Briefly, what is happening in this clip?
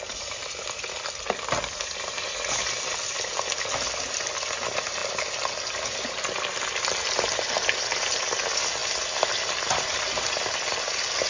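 Raw chicken pieces going into hot oil and fried onions in an aluminium pressure cooker.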